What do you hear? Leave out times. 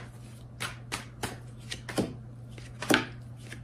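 A tarot deck being shuffled by hand, overhand.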